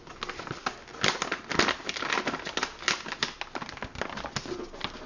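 Coffee bag being handled, its packaging crinkling in irregular crackles.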